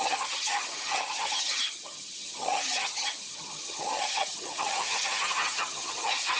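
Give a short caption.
Compressed air blowing out of an air compressor's hose: a loud, continuous hiss that wavers in loudness.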